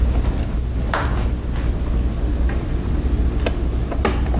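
Scattered light clicks of a small screwdriver and the case cover screw against the plastic housing of a 2GIG Go!Control alarm panel, about six irregular ticks while the screw is set in place, over a low steady hum.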